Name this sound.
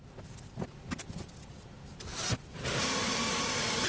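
cordless drill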